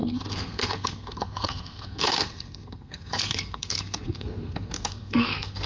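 Plastic parts of a DVD drive clicking and rattling as its board and SATA connector are pulled off by hand, a run of sharp clicks with a louder scraping clatter about halfway through.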